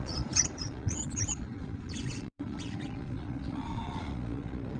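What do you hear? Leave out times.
Caged scarlet minivet (sepah raja) calling: runs of short, sharp, high chirps in quick clusters, pausing briefly now and then, over a low rumble.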